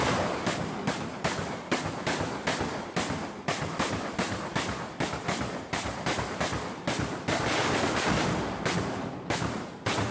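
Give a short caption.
Antique Ligurian mortaletti, a chain of small black-powder ground mortars, firing in rapid succession.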